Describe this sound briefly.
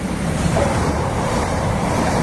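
A multiple-unit passenger train approaching and running past at speed.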